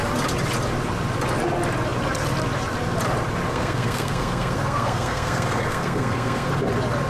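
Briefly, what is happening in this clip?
Hot oil bubbling and sizzling in a deep fryer, with a steady low hum.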